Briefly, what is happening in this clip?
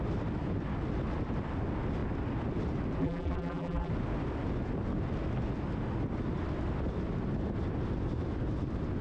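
Steady road noise of a car cruising on an expressway: a constant low tyre rumble with a rush of wind, unchanging throughout.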